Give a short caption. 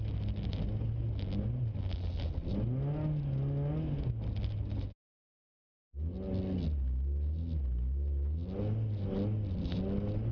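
Group 2 VW Golf GTI rally car engine heard from inside the cabin, its revs rising and falling over and over through gear changes and corners.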